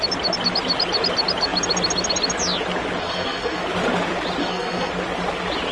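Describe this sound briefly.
Running stream water flowing steadily, with small songbirds chirping over it. The birds sing several bouts of rapid, evenly repeated high chirps.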